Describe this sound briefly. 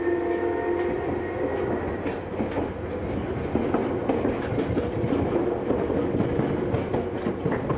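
Seibu 2000 series electric train accelerating away from a station, heard from inside the car.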